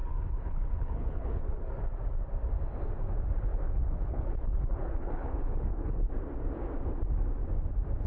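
Jet engine noise of an Air Canada Rouge Airbus A319 rolling out after touchdown, a loud steady rumble with the roar swelling a little midway, mixed with heavy wind buffeting the microphone.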